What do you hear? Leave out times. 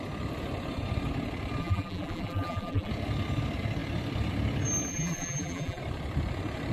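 Heavy flatbed truck's diesel engine running as it manoeuvres slowly, with its backup alarm sounding repeated beeps.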